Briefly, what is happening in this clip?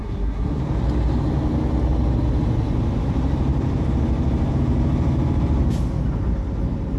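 Semi-truck's diesel engine running under load inside the cab as the tractor-trailer climbs an on-ramp, with a steady low hum and road noise.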